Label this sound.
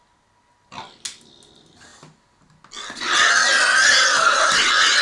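pig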